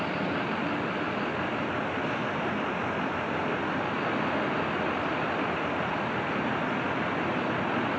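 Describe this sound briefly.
SEPTA diesel transit bus running at a curbside stop amid steady street traffic noise.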